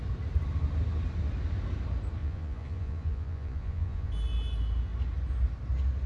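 Steady low rumble of an ALCo diesel locomotive and its train running past. A brief high chirp comes about four seconds in.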